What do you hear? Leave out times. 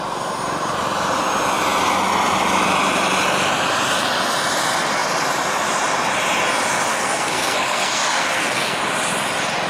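The turbine engine and rotors of a large radio-controlled Bell JetRanger scale helicopter, running as it lifts off and hovers. It is a dense rushing rotor and engine sound with a thin, steady high turbine whine.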